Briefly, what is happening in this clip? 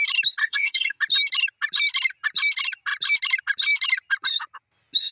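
Francolin (teetar) calling.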